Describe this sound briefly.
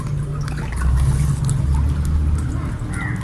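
Caged birds giving short chirps.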